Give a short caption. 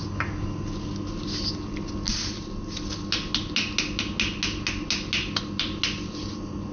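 Hand-twisted salt grinder milling salt over a stainless steel bowl of steak.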